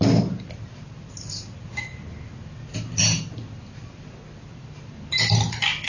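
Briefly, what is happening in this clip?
Metal teaspoon clinking against a drinking glass and a small glass cup as granules are spooned in and stirred. There are a few scattered clinks.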